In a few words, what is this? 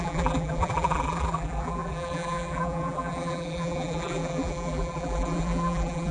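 scooter engine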